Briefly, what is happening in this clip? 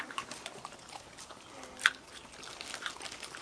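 Dogs biting and crunching raw baby carrots, with crisp cracking chews.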